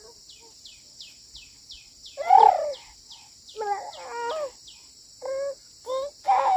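A steady insect drone with rapid short chirps over it, and several louder wavering calls. The loudest call comes about two and a half seconds in, and another long one near the end.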